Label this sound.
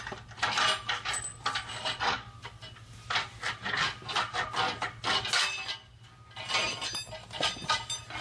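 metal rods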